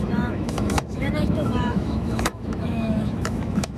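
Steady low rumble of a limited express train running, heard inside the passenger cabin, with several sharp plastic clicks as a seat-back tray table is handled.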